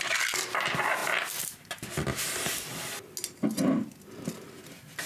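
Small beads and thin craft wire being handled at close range: rustling and light clinks as beads are picked up and threaded onto the wire, quieter near the end.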